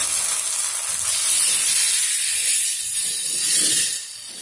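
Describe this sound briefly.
Rice-and-coconut appam batter sizzling and hissing as it is ladled into a hot, oiled appam pan.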